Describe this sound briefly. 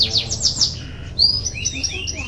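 Domestic canary singing. It starts with a fast rolling trill of repeated falling notes, breaks briefly.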